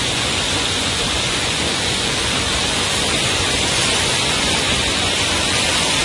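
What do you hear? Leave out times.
Waterfall pouring over a rock ledge into a shallow pool: a steady, even hiss of falling water.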